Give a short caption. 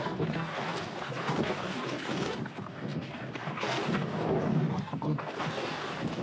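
Lake water sloshing and splashing against a stand-up paddleboard right at a water-level action camera, loud and irregular, with wind buffeting the microphone.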